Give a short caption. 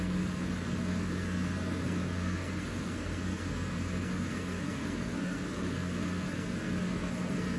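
Steady machine hum, like a fan or air conditioner.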